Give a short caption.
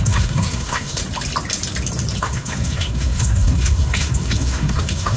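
Ice melting off the eaves and trees in a thaw, dripping steadily: many irregular drips and splats landing close by, over a steady low rumble. Faint rising and falling whistles come and go a few times.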